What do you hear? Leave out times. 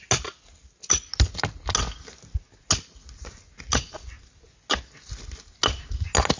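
Chopping wood with a hand tool.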